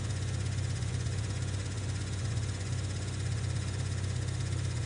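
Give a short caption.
Fiat Palio 1.2i four-cylinder petrol engine (code 178B5000) idling steadily with a low, even hum.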